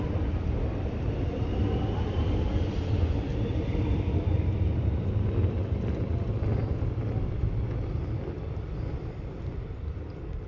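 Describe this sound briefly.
Electric suburban train accelerating away from the platform, the whine of its traction motors rising in pitch over a heavy low rumble of wheels on rail.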